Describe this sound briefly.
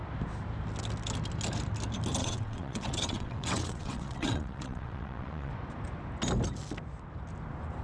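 Binder chains and other metal gear on a flatbed trailer deck jangle and clatter in irregular bursts while the driver handles them. A truck engine idles steadily underneath.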